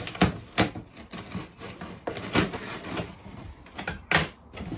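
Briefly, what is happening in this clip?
Handling noises from opening a delivery box: a string of irregular clicks and knocks with rustling between them.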